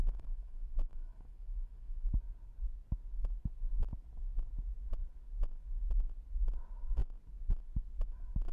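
A runner's footfalls on a dirt trail, picked up as thuds through a body-worn camera about two to three times a second, over a steady low rumble on the microphone.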